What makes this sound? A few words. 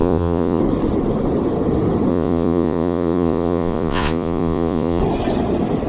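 camera shutter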